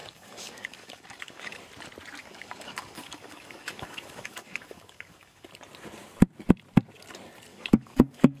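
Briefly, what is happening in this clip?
Pigs chewing and rooting through food scraps in hay.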